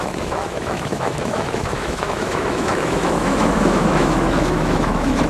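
Footsteps on packed snow with wind buffeting the microphone. From about two and a half seconds in, a vehicle's low engine and tyre rumble swells as it passes along the road.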